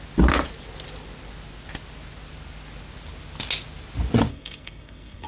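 Swiss army pocket knives being handled and set down on a wooden tabletop: a knock about half a second in, then a sharp metallic click and a few softer knocks around three and a half seconds in.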